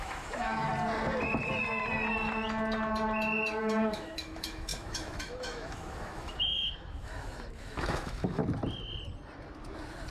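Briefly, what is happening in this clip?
Commençal Meta SX downhill mountain bike ridden fast down an urban course, its tyres, chain and suspension clattering over pavement, cobbles and stairs against steady rushing wind noise.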